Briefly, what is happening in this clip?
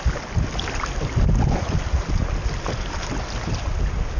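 Wind gusting on the microphone in an uneven low rumble, the loudest sound, over a sea kayak being paddled through the water, with the paddle dipping and water washing along the hull.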